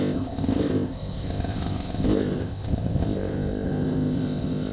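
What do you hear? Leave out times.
Off-road dirt bike engine running and revving up and down, the pitch rising and falling as the throttle is worked.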